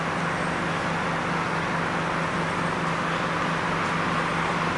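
Air compressor running steadily, a constant motor hum with an even noisy whir over it.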